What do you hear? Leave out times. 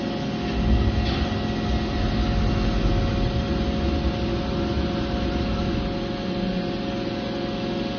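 Haas Mini Mill CNC vertical machining center running under power, with a steady electrical hum and whine as its axes move the table and spindle head.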